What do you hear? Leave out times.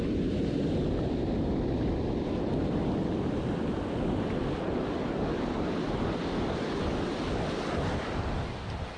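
Ocean surf breaking and washing up the sand right around the microphone, a loud steady rush, with wind buffeting the microphone.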